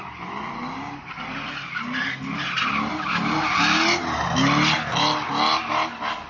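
Cadillac CTS sedan doing donuts: the engine is revved up and down in pulses about twice a second while the spinning rear tyres squeal and hiss on the pavement.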